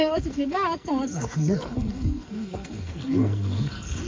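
People talking: voices of the walkers, with no other sound standing out.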